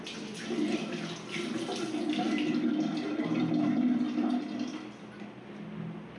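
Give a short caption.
Water running from a washbasin tap while hands are washed under it.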